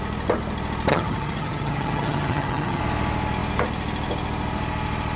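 Hydraulic sawmill's engine idling steadily, with four sharp knocks as a log is turned over on the mill's steel bed.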